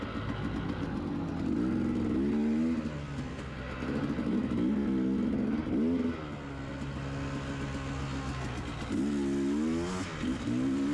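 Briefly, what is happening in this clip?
Dirt bike engine revving up and dropping back over and over.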